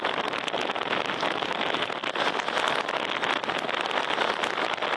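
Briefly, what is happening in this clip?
Harness racehorses pulling sulkies at speed on a dirt track: a steady rushing clatter of many hooves and wheels on the dirt.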